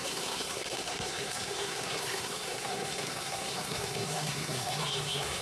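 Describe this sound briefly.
Pond water trickling and splashing steadily.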